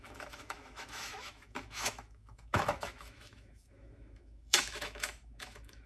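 Plastic tray packaging of burger patties crackling and clicking as it is handled and cut open with a knife: a run of sharp clicks and rustles, loudest about two and a half and four and a half seconds in.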